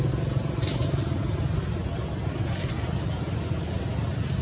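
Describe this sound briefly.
Steady high-pitched drone of forest insects.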